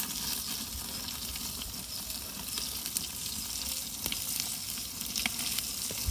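Ribeye steak searing on a cast-iron Grizzler plate inside a propane Ooni Koda 16 pizza oven. It gives a steady sizzle with scattered pops and crackles, over a low rumble, as the fat flares up in the flame.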